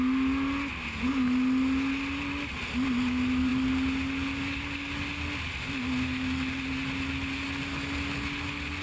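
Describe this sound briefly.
Onboard sound of a Reynard single-seater's 3.5-litre V6 race engine under hard acceleration.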